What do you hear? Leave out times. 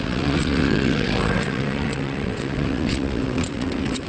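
City road traffic and engine noise while moving along a street.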